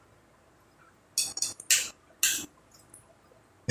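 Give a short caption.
Mealtime eating sounds: about six short, sharp scrapes and clicks of cutlery and plates, with quiet between them.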